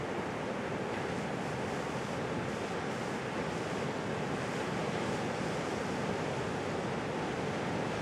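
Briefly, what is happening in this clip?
Small, ankle- to knee-high ocean surf breaking and washing up the beach.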